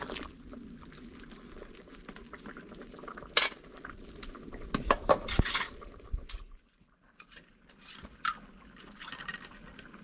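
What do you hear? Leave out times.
Metal kitchen utensils clinking and scraping against pots and dishes, with scattered sharp clinks.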